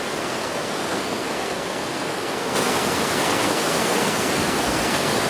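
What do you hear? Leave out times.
Rushing whitewater from a river running high over falls and rapids, a steady loud wash of water noise.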